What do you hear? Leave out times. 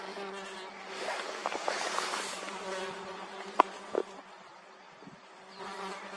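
Insects buzzing.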